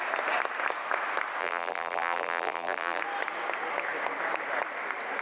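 Spectators applauding, with many separate hand claps heard over the general clapping.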